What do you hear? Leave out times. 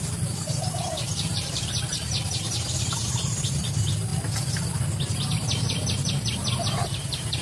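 Birds calling over a steady low rumble.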